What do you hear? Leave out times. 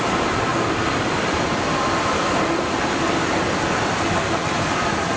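Steam locomotive 35028 Clan Line, a Bulleid Merchant Navy class Pacific, running past with its train of Pullman coaches: a steady rush of locomotive and wheel noise that grows as it draws near.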